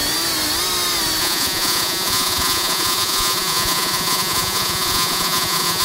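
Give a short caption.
An FPV quadcopter's brushless motors whining, picked up by the onboard camera.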